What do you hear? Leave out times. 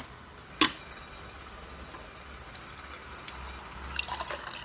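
Rinse water dripping and being poured out of a glass coffee server.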